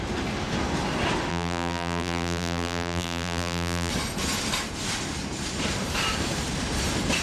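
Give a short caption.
Freight train wagons (open gondolas and container flatcars) passing close at speed: a steady rumble with the wheels clattering over the rail joints.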